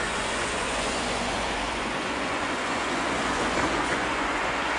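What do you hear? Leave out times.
Cars driving over the level crossing and passing close by.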